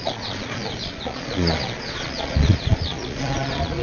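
A bull eating wet feed mash (kombor) from a concrete trough, with a louder burst of low munching and slurping a little past the middle. Behind it, short high peeping calls of chickens or small birds repeat about three times a second.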